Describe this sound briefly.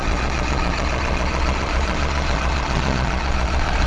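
A diesel engine idling steadily.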